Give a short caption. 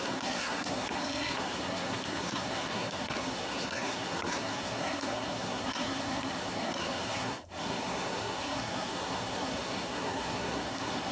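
A wooden spatula stirring snow crab legs, mussels and shrimp in a pan: scattered clicks and knocks of shells and spatula against the pan.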